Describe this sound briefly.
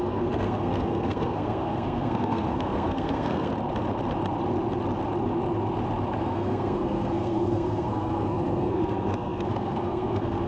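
Steady wind rush and tyre-on-asphalt road noise on the microphone of a camera mounted on a road bicycle riding at speed.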